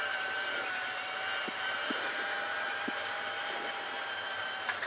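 Mitsubishi Lancer Evolution IX rally car's turbocharged four-cylinder engine pulling at a steady, held pitch, heard from inside the cabin while driving on a snow stage, with a few faint knocks in the middle.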